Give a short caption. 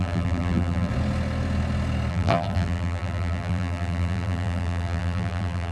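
Case 590 Super M backhoe's four-cylinder turbo diesel engine running at idle, its note shifting a few times.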